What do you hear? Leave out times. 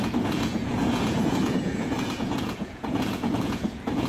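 A WDP4B diesel locomotive sounds its horn, a chord of steady tones that drops in pitch as it passes.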